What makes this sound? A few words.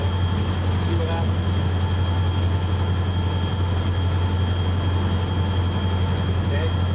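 diesel locomotive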